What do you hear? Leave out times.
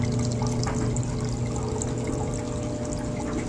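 Water running and trickling steadily over a constant low hum.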